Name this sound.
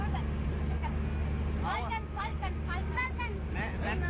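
bus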